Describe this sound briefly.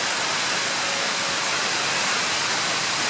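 Heavy rain pouring down in a downpour, a dense, even hiss that holds steady throughout.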